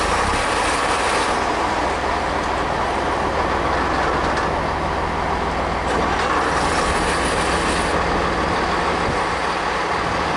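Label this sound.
diesel railcar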